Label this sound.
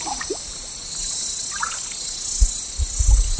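water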